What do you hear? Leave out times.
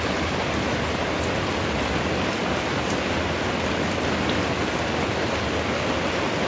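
Heavy rain pouring steadily onto clay-tile and corrugated-sheet roofs, with water streaming off the eaves: a dense, even hiss that never lets up.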